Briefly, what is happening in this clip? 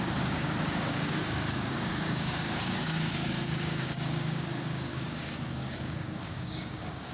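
Outdoor ambience.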